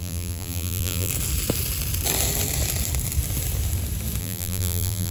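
Pork grilling on a wire rack over a charcoal fire: scattered crackles and pops from the coals and dripping fat, with a brief hiss about two seconds in, over a steady low rumble.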